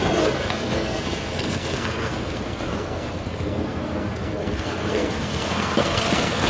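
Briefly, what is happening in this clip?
Wind rumbling on the microphone, with scattered crackles and rustles of plastic wrap being stretched around a car.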